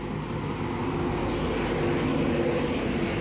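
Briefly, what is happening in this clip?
LNER InterCity 225 train, a Class 91 electric locomotive hauling Mark 4 coaches, running along a station platform.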